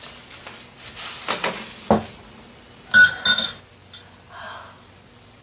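Handling sounds of a coffee cup just after it was knocked over: a soft rustle, a sharp knock, then two quick ringing clinks about a second later as the cup is handled or set down.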